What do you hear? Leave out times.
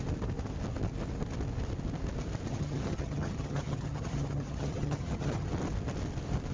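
Steady wind rush buffeting the microphone of a camera mounted on a moving motorcycle at road speed, with the Honda CB900F's inline-four engine running underneath at a steady pace.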